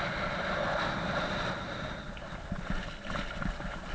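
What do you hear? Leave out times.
Mountain bike riding along a wet track, heard from a bike-mounted camera: a steady hiss of tyres and wind.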